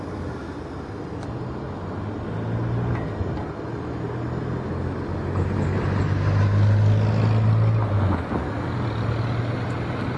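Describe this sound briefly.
Jet engines of a taxiing Boeing 737 at low thrust: a steady rumble and hiss.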